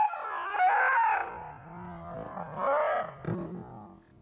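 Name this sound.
dog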